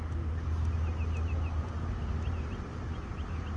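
Small birds chirping in quick short calls, over a steady low rumble.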